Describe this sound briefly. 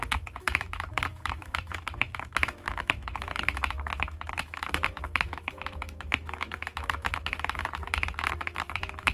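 Steady, fast typing on an EPOMAKER TH40 40% gasket-mounted mechanical keyboard with Wisteria switches: a dense, continuous stream of key clacks. No ringing from inside the case is heard, as the reviewer judges it.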